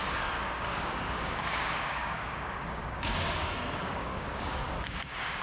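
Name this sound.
ice skates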